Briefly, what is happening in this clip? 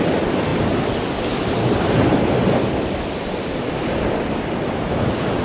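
Ocean surf: waves breaking and washing in over and over.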